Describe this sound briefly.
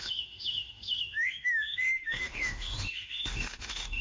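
Small birds chirping repeatedly, with short sharp cracks and crunches as a knife scores a pomegranate's rind and hands pry the fruit apart.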